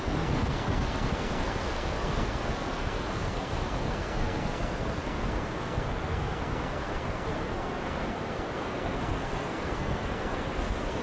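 Sea surf breaking along a wide sandy beach, a steady wash of waves, with wind rumbling on the microphone.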